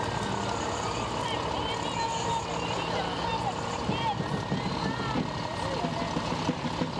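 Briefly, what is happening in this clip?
Parade vehicles driving slowly past with engines running.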